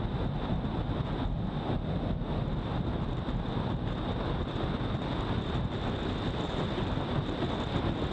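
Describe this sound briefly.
Steady, loud wind rush buffeting the bike-mounted camera's microphone at highway speed. The Honda CBR250R's single-cylinder engine runs underneath it, and a steady high whine sits over it.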